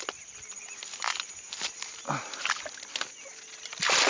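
A few sparse rustles and snaps of marsh weeds, then about four seconds in a loud burst of splashing as an arrow-shot tilapia thrashes in the shallow water while it is hauled in through the vegetation.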